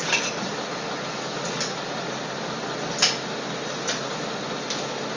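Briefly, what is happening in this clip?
Pots heating on an electric stove: a steady low hiss with six or seven light, irregular ticks.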